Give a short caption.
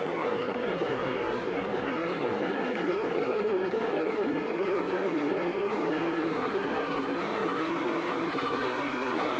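Type 81-717/714 metro train pulling out of a station: a traction-motor whine with rhythmic clicking of the wheels.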